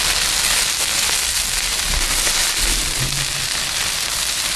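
Beef burger patties and buttered Texas toast frying on a hot flat-top steel griddle: a steady, even sizzling hiss.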